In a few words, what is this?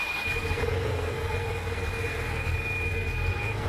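car engine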